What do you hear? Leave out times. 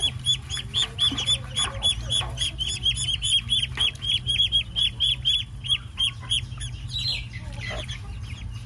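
Muscovy ducklings peeping: runs of short, high-pitched peeps repeated rapidly, with a few brief pauses.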